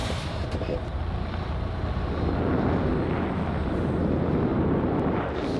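Semi-truck moving slowly through packed snow, its diesel engine running with a steady rumble and a noisy rush that grows a little in the second half; the truck is not yet warmed up.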